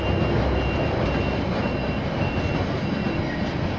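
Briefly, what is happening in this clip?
KiwiRail diesel-hauled train passing on the line.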